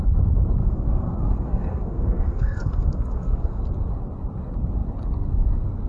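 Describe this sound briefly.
Water sloshing and splashing against the side of a small skiff.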